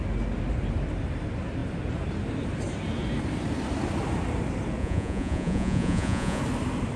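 Busy city street ambience: a steady rumble of traffic with indistinct voices of passers-by.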